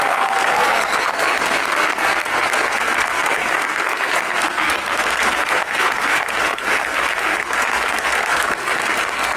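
Large audience applauding, a dense, steady clapping that holds at one level throughout.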